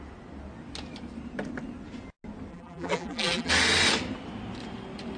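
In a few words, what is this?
cordless drill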